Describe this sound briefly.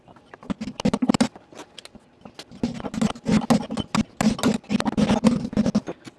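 Hammer striking a steel drift to drive the rear drum bearing out of an LG front-load washer's tub: three runs of rapid metal-on-metal blows with short pauses between them.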